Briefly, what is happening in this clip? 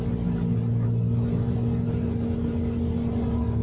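Refrigerator compressor running on a direct connection with the thermostat bypassed: a loud, steady mains hum. It hums and vibrates yet the fridge does not cool, which the technician takes for a clogged sealed system.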